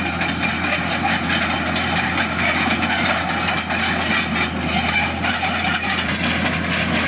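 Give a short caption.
Komatsu D41PX crawler bulldozer's diesel engine running steadily under load as it pushes rock, with a continuous clatter from its steel tracks and the stone.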